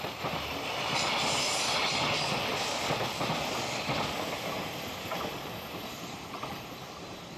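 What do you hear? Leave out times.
Container wagons of a freight train rolling past at speed, wheels running on the rails. The sound is steady.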